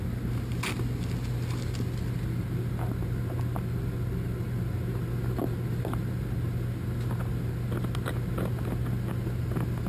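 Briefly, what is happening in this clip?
A steady low hum with scattered faint clicks and crinkles as a hand squeezes glue out of a plastic bag along a wall crack close to the camera.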